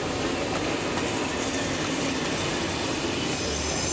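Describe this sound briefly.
SNCF Corail passenger coaches rolling past at close range.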